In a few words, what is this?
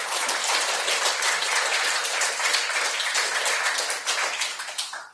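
applause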